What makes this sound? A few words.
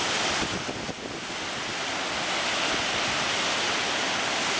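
ocean waves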